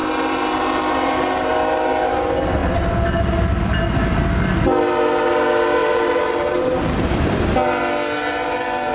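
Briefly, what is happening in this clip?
Train's multi-chime air horn sounding a chord in several long blasts for a grade crossing, over the low rumble of the slow-moving train.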